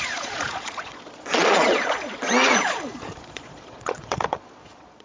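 Feilin FT012 RC racing boat's brushless electric motor whining in bursts of throttle, the pitch rising and falling with each, with the hiss of water spray; the two loudest bursts come about a second and a half and two and a half seconds in. A few short knocks follow near the end as the boat slows.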